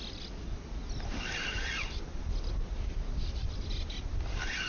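Spinning reel being cranked in short spells of about half a second, twice, roughly three seconds apart: a stepped jig retrieve, with the lure dropping during each pause. A low wind rumble on the microphone runs under it.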